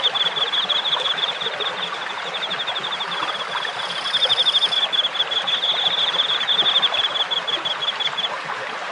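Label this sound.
cricket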